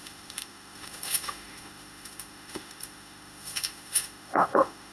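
Handling of a cutting mat and a cardboard box: faint rustling and light clicks, then two short thuds close together near the end as the mat is set down in the box.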